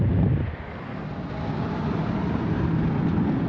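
Steady road and wind noise inside a vehicle cruising at highway speed. About half a second in, the sound dips and changes character, then carries on as a steady rush.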